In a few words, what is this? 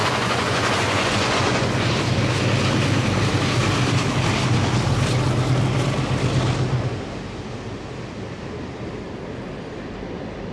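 steam locomotive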